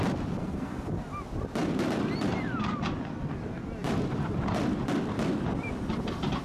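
Fireworks display: aerial shells and launched comets going off in a rapid, irregular run of bangs, with a few short whistling glides among them.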